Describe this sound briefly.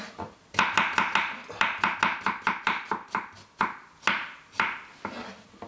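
Kitchen knife slicing radishes on a wooden chopping board.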